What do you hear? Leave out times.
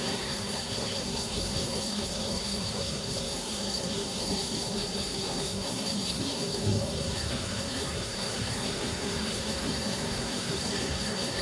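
Small bench lathe running steadily with a high whine while boring out a connecting rod's bronze small-end bush.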